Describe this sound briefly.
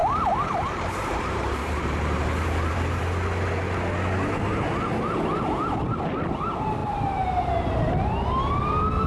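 Scania fire engine's siren on an emergency run.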